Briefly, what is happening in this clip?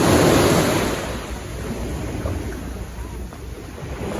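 Small waves of a calm sea washing in, two gentle swells of surf.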